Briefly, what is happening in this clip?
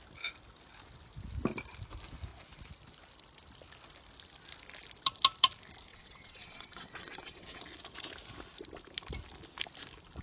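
Thick stew poured from a ladle back into a cauldron and stirred.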